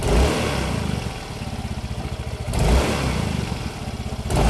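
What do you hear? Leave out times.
Yamaha Mio i125 scooter's 125 cc single-cylinder engine running on its stand with the CVT cover off, after a new RS8 CVT set has been fitted. It idles steadily.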